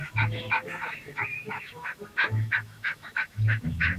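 A small dog panting in quick, short breaths, about three to four a second, worked up from fighting a cobra.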